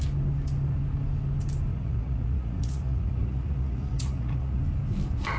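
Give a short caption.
Fresh cauliflower florets being snapped and torn off the stem by hand: a scatter of crisp little cracks.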